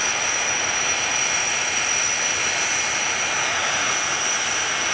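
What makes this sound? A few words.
jet engine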